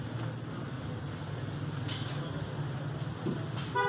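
Steady low mechanical hum, with a butcher's cleaver striking a wooden chopping block faintly about halfway through and sharply near the end, the last strike ringing briefly.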